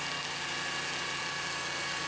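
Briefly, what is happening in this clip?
Peterson Automated Swingblade Mill running.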